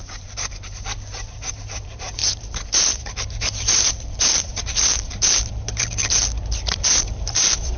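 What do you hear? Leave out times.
Water from a garden hose splashing against a Rottweiler's mouth as it snaps at the stream.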